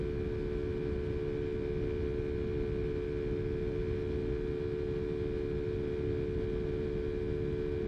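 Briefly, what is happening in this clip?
TaoTao Zummer 50cc scooter engine, with a big-bore kit and an open pod air filter, running at a steady cruising speed with an even, unchanging drone, over wind rumble on the microphone.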